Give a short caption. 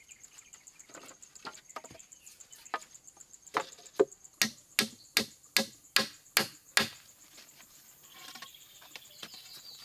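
Hammer driving nails into a wooden pole.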